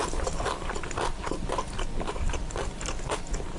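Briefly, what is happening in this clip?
Close-miked chewing of food: a person's mouth crunching and biting, with many small crisp crunches coming irregularly throughout.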